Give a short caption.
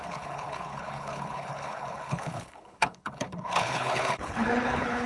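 A radio-controlled model trawler's motor runs as the hull pushes through thin broken ice, heard as a steady scraping hiss.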